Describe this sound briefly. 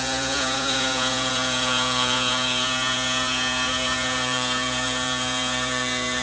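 Handheld power saw with a narrow reciprocating blade cutting a slot through the steel edge of a van's side door. It starts abruptly and runs steadily, with a fast rattle from the blade strokes.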